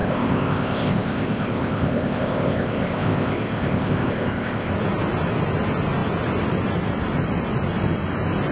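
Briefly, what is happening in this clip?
Massed engines of a dense stream of motor scooters riding past close by, a steady wash of engine and traffic noise with faint engine hums rising and fading as nearer scooters pass.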